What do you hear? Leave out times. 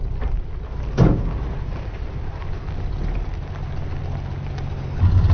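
1950s VW Bus's air-cooled flat-four engine running as it drives a rough dirt trail.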